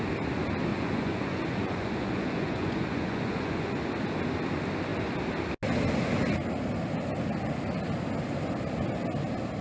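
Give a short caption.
The Mrežnica river rushing steadily as it flows fast and spills over a low cascade.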